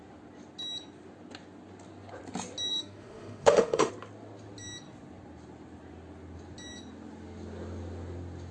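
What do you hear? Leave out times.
Philips steam generator iron running its Smart Calc-Clean descaling cycle.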